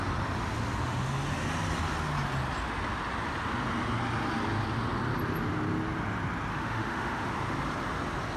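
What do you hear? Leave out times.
Cars driving past on a city street: a steady traffic rumble, with engine notes that rise and fall as vehicles speed up and slow down.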